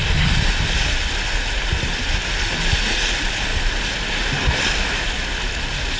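Steady rush of white-water river rapids streaming past a wooden flat-bottomed river boat, with a low rumble underneath and a few light knocks.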